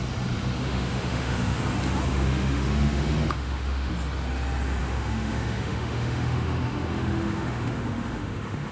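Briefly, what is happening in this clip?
Car engines running as a line of cars drives slowly past one after another.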